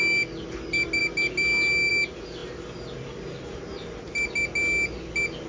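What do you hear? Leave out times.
Multimeter continuity beeper sounding as the probes touch the laptop motherboard.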